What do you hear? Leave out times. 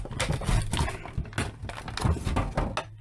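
Stiff clear plastic blister being pried and peeled off a cardboard backing card, making rapid, irregular crackling and clicking.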